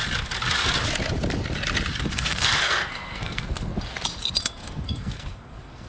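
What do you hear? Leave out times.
Rumbling buffeting on the microphone, like wind noise.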